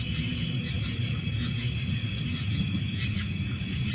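Night insect chorus of crickets: a steady, unbroken high trill over a low background rumble, with a few faint scattered clicks.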